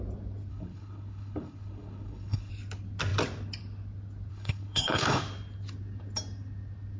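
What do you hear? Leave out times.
Masking tape being pulled from its roll and torn off.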